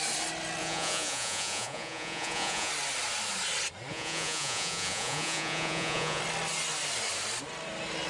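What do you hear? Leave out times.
Engine of a hydraulic rescue-tool (Jaws of Life) power unit running steadily. Its pitch dips and recovers again and again as the tools work, with metal crunching and scraping from the car body being cut and spread.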